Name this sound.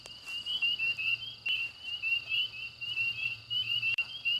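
animal calls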